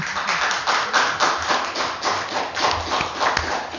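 Audience applauding, a dense patter of many hands clapping at once.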